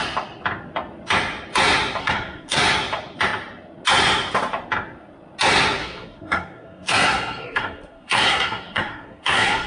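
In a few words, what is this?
hammer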